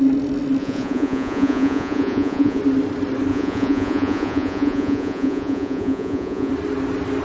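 A steady low drone of two held tones with a rushing hiss over it. It starts abruptly just after the start and holds at an even level throughout.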